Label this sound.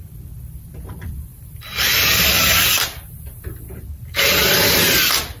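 drill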